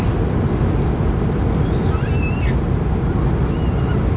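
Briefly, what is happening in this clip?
Airliner cabin noise inside an Airbus A220-300 in flight: the steady, deep rumble of its Pratt & Whitney PW1500G geared turbofans and the airflow past the fuselage.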